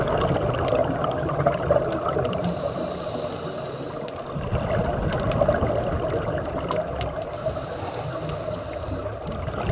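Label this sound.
scuba bubbles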